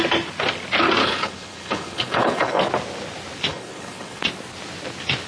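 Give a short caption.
'Red Hot' pinball machine in play: an irregular clatter of sharp clicks and short rattles from the ball and the machine's mechanism.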